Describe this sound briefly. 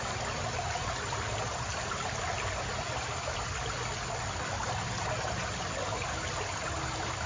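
Shallow creek trickling and running over rocks and stones, a steady wash of water sound.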